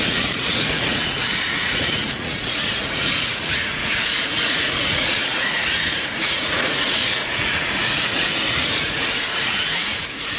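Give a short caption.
Electric RC drift car on a D-Like RE-R Hybrid chassis sliding on asphalt: its hard drift tyres scrape and hiss over the rough surface along with the whirr of the drivetrain.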